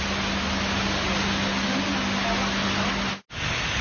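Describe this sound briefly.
Heavy rain falling in a steady loud hiss over a street.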